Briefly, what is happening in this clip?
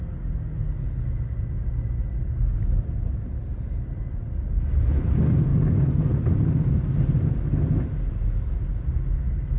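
Car driving on wet pavement, heard from inside the cab.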